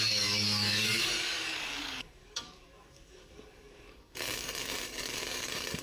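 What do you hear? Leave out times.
Electric angle grinder cutting and grinding the steel of a Toyota 8-inch rear axle housing, taking the breather and parking brake cable bracket off the top. It runs in several passes.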